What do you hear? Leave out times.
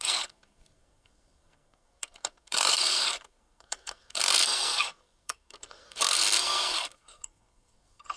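Cordless power tool running in several short bursts as it spins out the bolts that hold the oil pump to the engine block, its motor whine rising and falling with each run.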